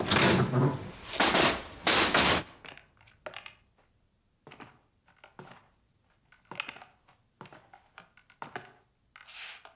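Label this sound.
thuds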